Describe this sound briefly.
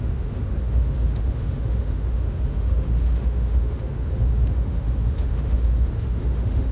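Steady low rumble of an Amtrak California Zephyr passenger train running at speed, heard from inside the car.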